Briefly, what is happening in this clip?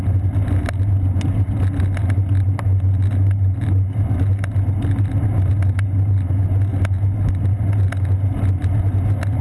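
Loud, steady low rumble of wind and road vibration picked up by a seat-post-mounted GoPro Hero 2 on a moving bicycle.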